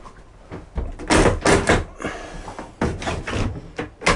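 A series of knocks and thumps from the cabin's fittings being handled, like a lid or door being shut: a cluster about a second in, more about three seconds in, and a sharp knock near the end.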